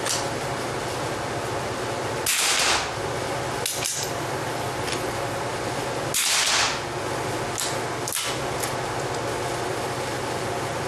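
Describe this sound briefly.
.22LR target rifle shots in an indoor range.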